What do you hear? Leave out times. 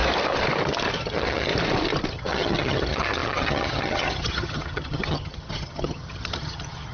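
Lumps of charcoal tipped from a metal bowl, tumbling and clinking against each other and the bowl in a dense rattle.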